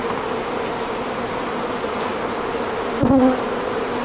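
A honeybee colony in an open hive humming steadily as it calms down. About three seconds in there is a single short, sharp knock.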